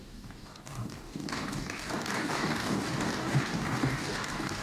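Members of a parliamentary assembly applauding at the close of a speech, the clapping of many hands beginning about a second in and soon filling out into steady applause.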